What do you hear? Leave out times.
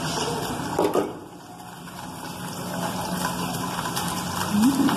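Kitchen tap running into the sink while things are handled in it.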